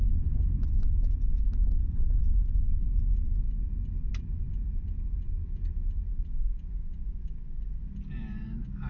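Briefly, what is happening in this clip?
Steady low rumble of a car's engine and tyres, heard from inside the cabin while driving.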